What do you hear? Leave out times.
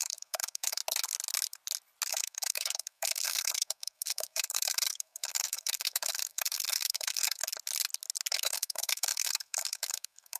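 Computer keyboard being typed on in a fast, continuous clatter of key clicks, broken by brief pauses.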